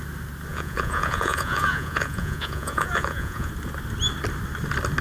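A steady low mechanical hum, with a run of clicks and knocks from gear being handled close to the microphone and faint scraps of distant voices.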